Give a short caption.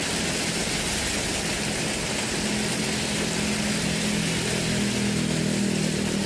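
Heavy rain falling steadily, with cars driving past on the wet road.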